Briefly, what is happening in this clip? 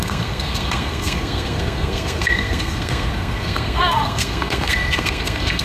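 Tennis ball pops from racket strings and court bounces at irregular intervals.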